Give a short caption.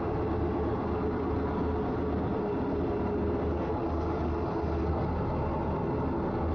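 Inside a moving Czech Railways class 814.2 RegioNova two-car diesel railcar: the steady running noise of its diesel engine and wheels on the rails, with a constant hum tone and occasional light clicks.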